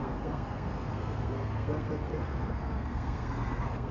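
Street traffic with a steady low engine hum that grows a little about a second in, under faint, indistinct talking in the first half.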